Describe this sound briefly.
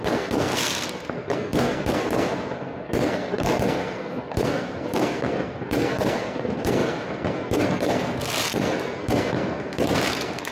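Many fireworks and firecrackers going off at once.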